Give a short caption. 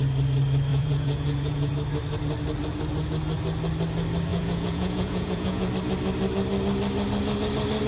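Diesel Dodge Ram pickup pulling a sled under full throttle, growing louder as it comes down the track.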